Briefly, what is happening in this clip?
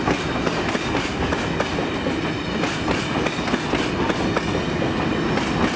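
Amtrak Silver Star passenger train rolling past a grade crossing: a steady rumble with rapid clickety-clack of the wheels over the rail joints.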